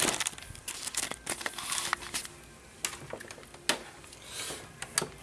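Handling noises: a string of light clicks, knocks and rustles as cables and plastic fittings under a desk are handled, with a few short squeaks near the end.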